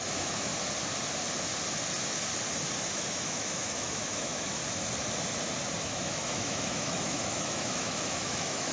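Pacific Ocean surf breaking and washing up on a sandy beach: a steady rush of waves.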